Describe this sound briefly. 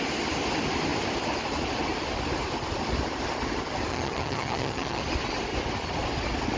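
Ocean surf breaking and washing up the beach in a steady, even rush, with a low, uneven rumble underneath.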